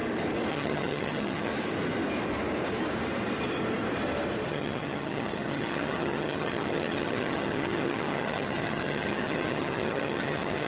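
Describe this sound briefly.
Florida East Coast intermodal freight train rolling steadily past, its trailer and container flatcars clattering clickety-clack over the rail joints in a continuous loud rumble.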